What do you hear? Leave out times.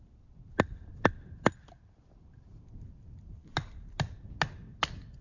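Wood being chopped with a blade.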